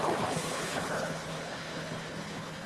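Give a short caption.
A JR Hokkaido 283 series diesel multiple unit pulling out of a station, its diesel engines running under power as the cars roll past on the rails.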